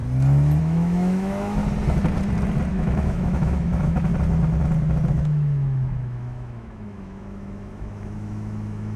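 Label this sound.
car exhaust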